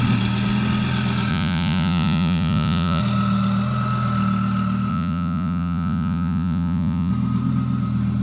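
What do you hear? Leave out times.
Twin-turbocharged Audi R8's 5.2-litre V10 idling steadily after a cold start, with a steady high whine above the low engine note.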